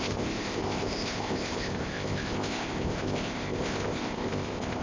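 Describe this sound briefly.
A long goods train of covered freight wagons rolls past at close range, its steel wheels clattering over the rail joints in a dense rumble.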